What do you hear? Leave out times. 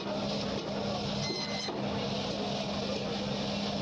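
Band saw running with a steady hum while its blade cuts through sea catfish, slicing the fish into steaks.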